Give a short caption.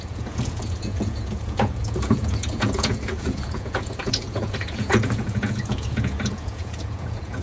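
Ducklings peeping in short, high calls here and there while they peck at chopped dandelion greens, with many small clicks and rustles from their bills, over a steady low hum.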